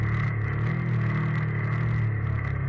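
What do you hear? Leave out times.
Engine of an off-road vehicle, heard on board while it drives a rough dirt trail.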